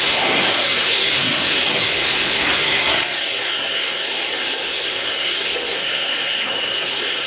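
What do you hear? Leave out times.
Oxy-fuel cutting torch hissing steadily as it cuts through steel plate.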